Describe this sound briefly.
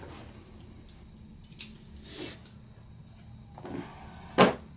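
Irregular clicks, taps and rustles of plastic quadcopter parts and cardboard packaging being handled.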